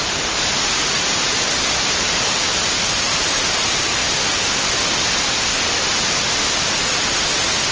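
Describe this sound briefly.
Loud, steady static hiss, like white noise, with no change in level or pitch.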